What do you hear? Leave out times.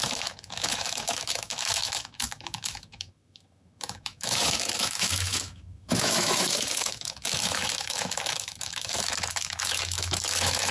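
Clear plastic bags crinkling as bagged plastic model-kit sprues are handled and lifted out of a cardboard box, in stretches of rustling broken by several short gaps.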